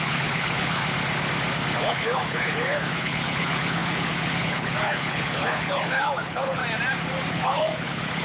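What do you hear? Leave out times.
A dune buggy engine idling steadily, a constant low hum with a dense noisy rush above it, which the demonstrator says is running off a water fuel cell. Indistinct voices talk over it now and then.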